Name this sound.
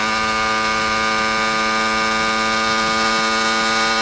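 motorized bicycle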